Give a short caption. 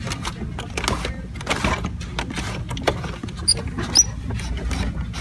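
Fingers rubbing and pressing the soft rubber track of a Driven by Battat toy bulldozer in its cardboard box: irregular scratching and clicking.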